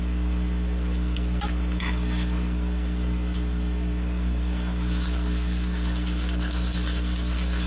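Two light taps about one and a half to two seconds in, then from about five seconds in a quick, steady scraping: a craft stick stirring acrylic paint and water in a paper cup.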